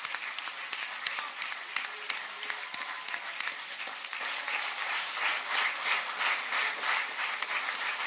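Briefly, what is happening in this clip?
A large audience applauding continuously.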